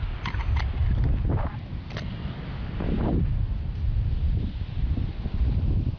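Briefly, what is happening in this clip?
Wind buffeting the microphone on an open beach: a loud, low rumble that rises and falls, with a few faint clicks.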